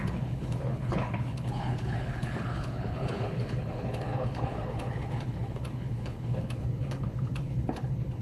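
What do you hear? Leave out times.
New Haven chime clock movement ticking steadily as it runs.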